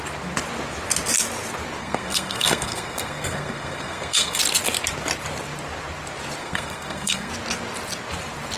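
Close-up eating of crispy Jollibee Chickenjoy fried chicken: scattered crunchy bites into the breaded skin and chewing. The loudest crunch comes about four and a half seconds in.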